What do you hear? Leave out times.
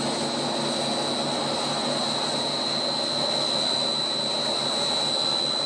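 A monolayer blown film extrusion line running: steady drone from the extruder's electric drive motor and gearbox, with a constant high-pitched whine over it.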